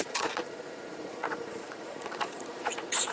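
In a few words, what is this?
drill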